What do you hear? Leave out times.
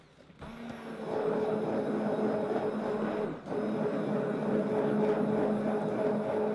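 Stainless stick blender running in thick hot process soap batter, a steady motor whine.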